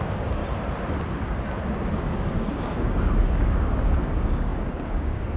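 Outdoor city ambience: a steady low rumble of distant traffic mixed with wind on the microphone, growing a little louder about halfway through.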